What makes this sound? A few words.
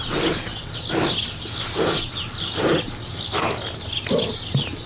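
lion eating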